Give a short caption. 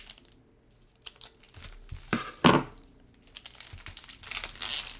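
Foil trading-card pack wrappers crinkling and rustling as the packs are cut open and handled.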